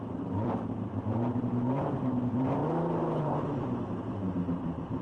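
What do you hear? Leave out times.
Super Rod racing car engine revving hard under racing load, its pitch climbing and falling again and again as it accelerates and backs off.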